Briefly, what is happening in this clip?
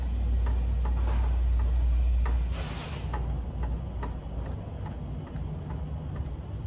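Auto-shop background: a low, steady machine rumble with several short bursts of air hiss.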